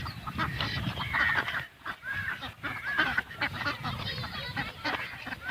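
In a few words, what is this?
duck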